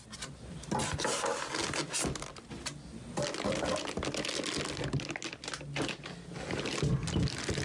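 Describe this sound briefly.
Packaging being handled by hand: a clear plastic bag crinkling, with foam packing pieces and cardboard scraping and knocking as a rack unit is pulled from its box. A steady run of rustles and sharp clicks, with a couple of brief pauses.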